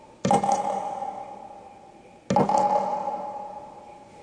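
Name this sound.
metal pipe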